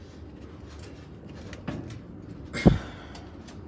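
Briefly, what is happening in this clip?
Metal clanks and knocks as the belt-drive washer's transmission is worked loose in its base.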